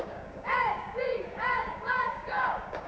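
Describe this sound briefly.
High-school cheerleaders chanting a cheer in unison, short shouted phrases in a repeating rhythm punctuated by sharp claps.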